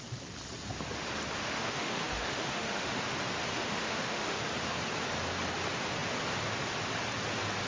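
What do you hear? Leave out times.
Fountain water splashing.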